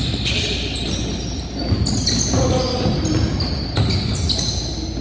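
A basketball bouncing on a hardwood gym floor, several dribbles, mixed with frequent short, high-pitched squeaks of sneakers as players cut and stop.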